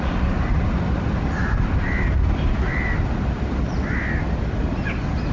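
Crows cawing, four or five short caws spread through the clip, over a steady low rumble.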